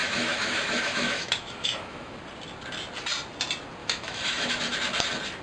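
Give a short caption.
Emery cloth rubbed rapidly back and forth over a small flat piece of aluminium drinks-can metal: a steady scratching that dulls the can's shiny surface and thins the metal for a pinhole.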